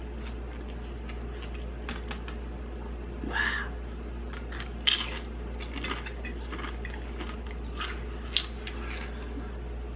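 Metal fork clinking and scraping against a ceramic dinner plate while food is picked up, a run of small clicks with a sharper clink about five seconds in and another past eight seconds.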